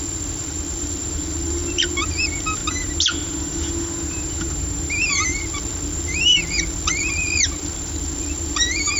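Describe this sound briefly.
Peregrine falcon chicks being fed, giving a long series of short, thin calls that rise and fall in pitch, coming in runs of several at a time: food-begging calls.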